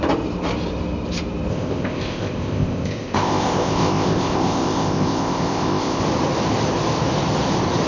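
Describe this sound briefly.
A few scattered knocks and clicks over a low hum.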